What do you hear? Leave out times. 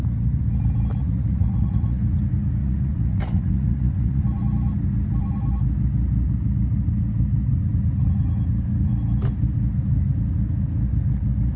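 Steady low rumble of a car on the move, engine and road noise together.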